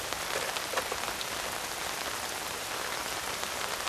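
Steady rain falling, with a few soft ticks in the first second or so.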